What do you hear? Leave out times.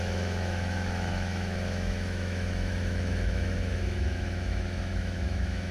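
Charter fishing boat's inboard engine running steadily, heard from on board.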